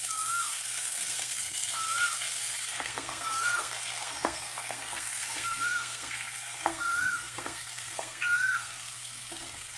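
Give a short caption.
Raw mango pieces sizzling as they hit hot mustard oil in a pot, with a spatula knocking and scraping against the pan as they are stirred.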